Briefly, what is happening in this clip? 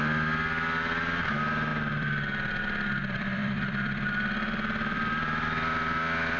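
Vehicle engine pulling through the gears.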